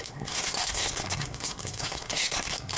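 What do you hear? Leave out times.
Foil wrappers of trading-card packs crinkling and tearing as they are ripped open by hand, in repeated bursts, over a steady low hum.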